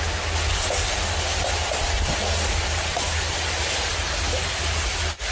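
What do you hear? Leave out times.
Sticks burning in a small titanium twig stove: faint scattered crackles over a steady soft hiss.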